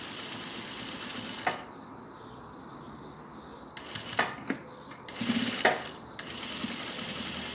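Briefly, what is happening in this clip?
Industrial single-needle lockstitch sewing machine running at a steady speed, topstitching close to the edge of a fabric mask.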